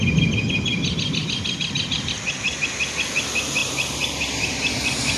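High-pitched chirping in a fast, even trill of about eight notes a second, with a low rumble underneath.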